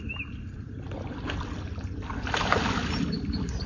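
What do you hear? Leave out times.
Water lapping and sloshing around deer wading in a creek pool, with birds calling.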